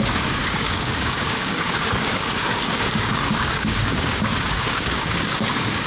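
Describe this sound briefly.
Shallow creek water running and trickling steadily, with a few light scattered knocks and clicks from a PVC pipe and stones being handled in the streambed.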